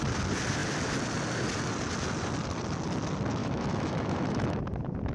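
Strong wind buffeting the microphone: a loud, steady rush that cuts in just after the start, with crackles in the second half.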